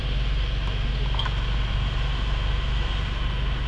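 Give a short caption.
Steady low rumble of a heavy engine running, with hoses spraying on a bus fire.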